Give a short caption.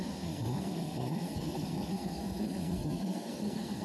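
Butane gas burner of a live-steam model locomotive burning in the firebox with a steady, rough rumble.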